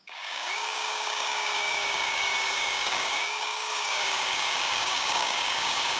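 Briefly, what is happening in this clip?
Small handheld electric chainsaw cutting through a wooden plank: a steady high motor whine that sags slightly in pitch now and then as the chain bites into the wood.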